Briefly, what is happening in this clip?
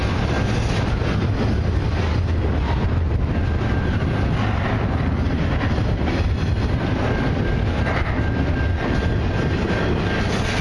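Double-stack intermodal freight cars rolling past: a steady, loud rumble of steel wheels on the rails with scattered knocks.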